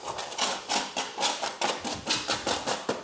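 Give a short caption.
Metal forks clicking and scraping against sugar-coated almonds as the nuts are pushed apart on a parchment-lined baking tray: a quick, irregular run of small clicks.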